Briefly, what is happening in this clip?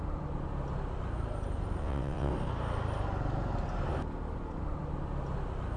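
Kymco KRV 180 scooter's single-cylinder engine running on the road, its pitch rising and falling as the throttle changes, over steady road noise.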